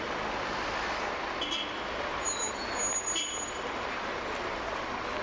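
Steady city-street traffic noise: a continuous even rumble and hiss, with a few brief high squeaks about a second, one and a half and three seconds in.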